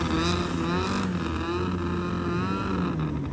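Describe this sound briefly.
Alsport Tracker GT15's twin-cylinder Hirth two-stroke engine running as the tracked ATV is driven, its pitch rising and falling over and over with the throttle.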